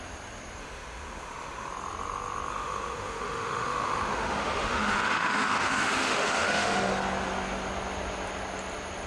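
Emirates Boeing 777's twin jet engines at takeoff thrust as it speeds down the runway past the listener. The engine noise swells over several seconds to a buzzing peak about five and a half to six and a half seconds in, then fades as the jet moves away.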